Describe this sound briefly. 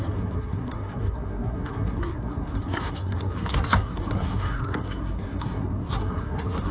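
Irregular scratching and clicking as a Japanese rhinoceros beetle and a Forster's stag beetle grapple, their legs, horn and mandibles scraping on cork bark and a plastic jelly cup, with a few sharper knocks. A low steady hum runs underneath.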